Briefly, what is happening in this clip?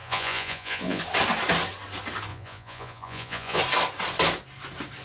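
Rustling and knocking of things being handled, in several short bursts, over a faint steady low hum.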